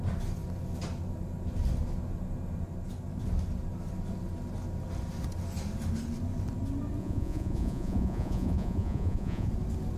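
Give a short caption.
JR West 103 series electric train, resistance-controlled, standing with a steady low electrical hum and scattered clicks.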